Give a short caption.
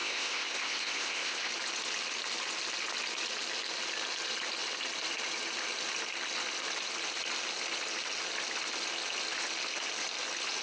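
Breaded arrowtooth flounder fillets frying in hot oil in a skillet: a steady sizzle full of small crackles and pops.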